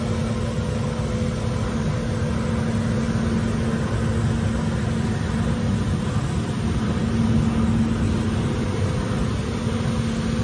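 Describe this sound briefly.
Bucher CityCat 5006 compact street sweeper running with its sweeping gear lowered: a steady engine hum under a broad hiss, changing little throughout.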